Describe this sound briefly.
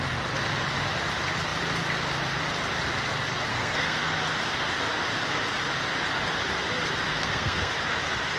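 Heavy rain with strong wind, a steady hiss of downpour.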